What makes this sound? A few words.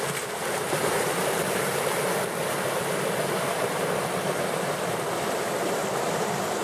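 stream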